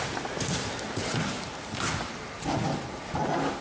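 Footsteps walking at an even pace, about one step every two-thirds of a second.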